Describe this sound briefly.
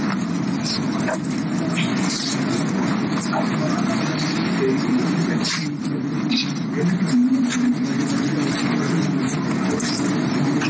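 Classroom hubbub: many students talking at once in low voices, a steady din with no single clear speaker, broken by scattered short clicks and knocks.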